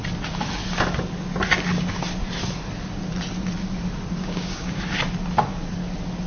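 Paper pages of a paperback colouring book turned and smoothed by hand: several short, soft rustles and a few light taps, over a faint steady low hum.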